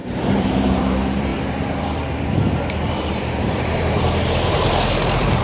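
Busy city street traffic: vehicle engines running steadily, with a large bus passing close by about four to five seconds in.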